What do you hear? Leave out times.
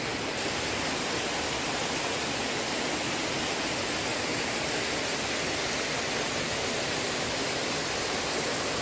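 Mountain stream running over boulders in a small cascade: a steady rush of water.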